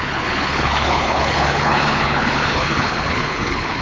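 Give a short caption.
Valmet Dm7 'Lättähattu' diesel railcar passing, its Valmet 815D diesel engine drone mixed with the wheels running on the rails.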